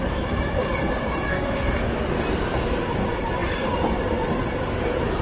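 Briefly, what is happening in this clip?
A Virgin Trains Class 390 Pendolino electric train passing close at low speed, with wheels squealing over the track and a running rumble.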